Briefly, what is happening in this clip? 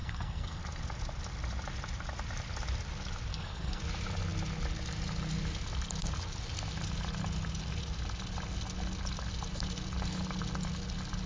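Pond water bubbling and trickling steadily, under a low steady hum. A few sharp clicks stand out.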